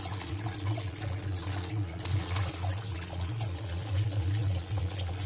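Cold water pouring onto boiled elbow macaroni in a stainless steel colander and draining through its holes, a steady splashing trickle. A steady low hum runs underneath.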